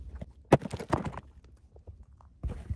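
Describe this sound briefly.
Cardboard box and polystyrene foam packing being handled and pulled apart: irregular rustles, scrapes and knocks with short pauses.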